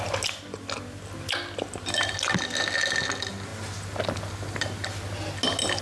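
Ice and a metal straw clinking against a glass jar of iced tea as it is drunk through the straw: a few separate sharp clinks, with a short ringing, rattling cluster a couple of seconds in.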